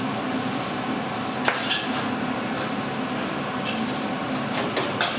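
Metal utensils knocking and clinking against cookware over a steady background hum, with one sharp knock about one and a half seconds in and lighter clinks near the end.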